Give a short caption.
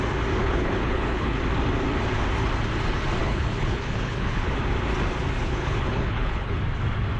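Honda Super Cub C125's air-cooled single-cylinder engine and exhaust running steadily while the bike rides along, with rushing wind and road noise.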